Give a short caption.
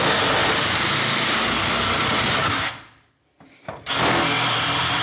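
Ryobi One+ cordless reciprocating saw cutting through a white plastic drain pipe.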